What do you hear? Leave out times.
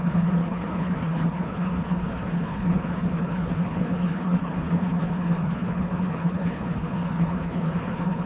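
Sapporo subway 8000-series rubber-tyred train running steadily, heard from inside the car: an even rumble of tyres and running gear with a low hum and a faint high whine.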